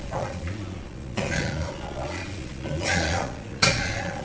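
A spatula scraping and knocking against a wok as garlic is stir-fried. There are a few scrapes, and the sharpest knock comes nearly four seconds in.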